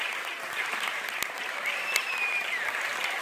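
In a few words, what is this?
applause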